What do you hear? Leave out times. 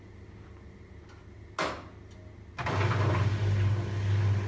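Arçelik 8120 PMG front-loading washing machine being set to rinse: its control panel gives a run of short high beeps as the program dial is turned and one more a little later.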